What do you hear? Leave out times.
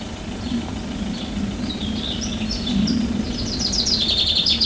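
Songbirds chirping.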